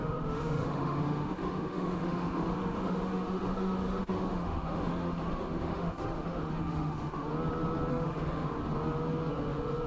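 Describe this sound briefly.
Ski-Doo MXZ 600 E-TEC snowmobile's two-stroke twin engine running steadily under way, its pitch dipping briefly a few times.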